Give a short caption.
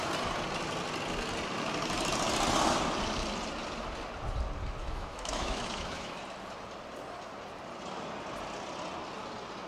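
Street traffic on a city shopping street.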